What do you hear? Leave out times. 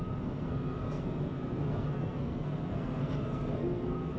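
Kubota M5-091 tractor's four-cylinder diesel engine running steadily under load while pushing and lifting snow with the front loader, with a steady high whine over the engine note and a few light clicks.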